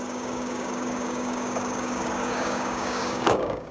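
Steady low hum with a faint high whine and a rushing noise from the motor bay of a switched-on Nissan Leaf electric car. About three and a half seconds in, a single loud thump as the bonnet is shut, and the hum stops.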